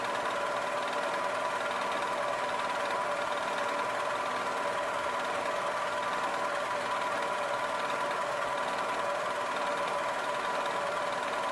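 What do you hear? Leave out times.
Milling machine spindle running steadily with a whine.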